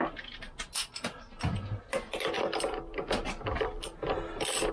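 A 27 mm socket and ratchet wrench on the Lambretta's rear hub nut: scattered metal clinks as the socket goes on, then quick ratchet clicking near the end as the nut is run down, not yet torqued.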